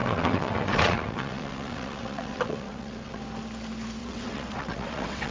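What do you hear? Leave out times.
Excavator's diesel engine running.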